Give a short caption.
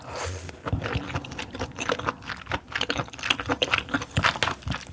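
Close-miked chewing of steamed scallop dipped in fresh cream: a steady run of small, dense mouth clicks.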